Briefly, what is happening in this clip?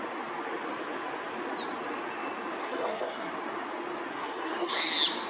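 Birds calling: a few short, high chirps that slide down in pitch.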